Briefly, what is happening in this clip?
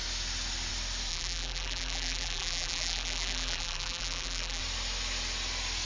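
DeVilbiss SRi gravity-feed spray gun hissing steadily as it sprays water-based base coat, run at 28 psi (2 bar) through a 0.8 mm tip. The hiss starts just after the opening, with a steady low hum beneath it.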